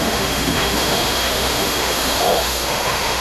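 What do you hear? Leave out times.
Pressure washer running, its water jet hissing steadily as it sprays down a car's engine bay, with a thin, steady high whine running under the spray.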